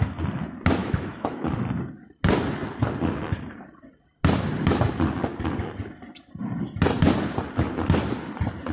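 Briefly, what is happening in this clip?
Aerial fireworks display: a rapid, continuous series of shell bursts, sharp bangs each trailing off into a rumbling tail.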